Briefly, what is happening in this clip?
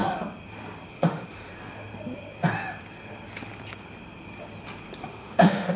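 A man coughing several times in short bursts.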